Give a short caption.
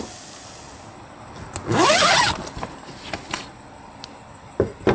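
Small knocks and clicks of a glass and a beer can handled on a wooden table.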